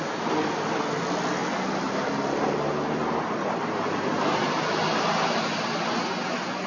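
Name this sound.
waves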